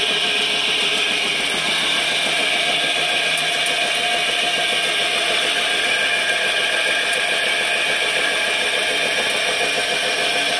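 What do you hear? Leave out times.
Briquette-making machine running steadily: a 5 hp electric motor belt-driving the extruder, giving an even mechanical drone with several held tones and no change in speed.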